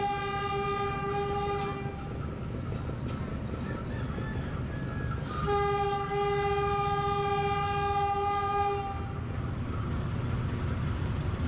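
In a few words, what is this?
train horn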